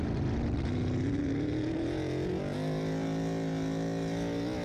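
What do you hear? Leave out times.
Open-header racing boat engine running hard, loud, with water and wind rushing past the hull.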